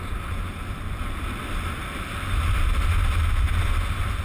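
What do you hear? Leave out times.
Wind rumbling on a GoPro's microphone during downhill skiing, over a steady hiss of skis sliding on snow.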